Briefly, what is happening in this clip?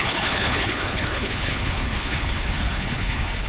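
Boeing CH-47F Chinook tandem-rotor helicopter running on its twin turboshaft engines: a fast, steady rotor-blade chop over turbine noise, with a faint high whine.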